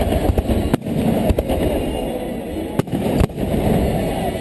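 Aerial firework shells bursting overhead: about five sharp bangs, irregularly spaced, over a continuous low rumble of the display.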